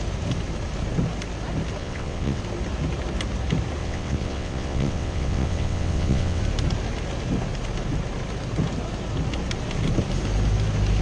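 Heavy rain pattering on a vehicle's windshield and body, heard from inside the cab as a steady hiss with many small drop clicks. A low engine rumble underneath grows louder near the end.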